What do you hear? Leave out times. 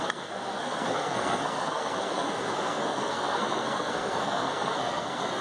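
Steady rush of a stream flowing over a rocky bed.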